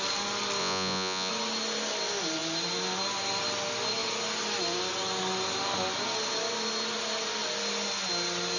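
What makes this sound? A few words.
vacuum cleaner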